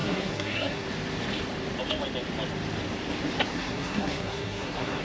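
Wind buffeting the microphone and water rushing past the hull of a sailboat under way in a strong breeze, over a steady low hum, with a few faint clicks.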